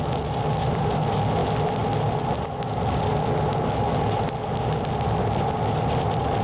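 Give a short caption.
Stick welding (shielded metal arc) with a 3/32-inch 7018 electrode on steel pipe.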